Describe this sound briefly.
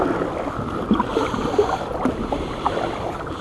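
Kayak paddle strokes: the blades swish and splash through the water.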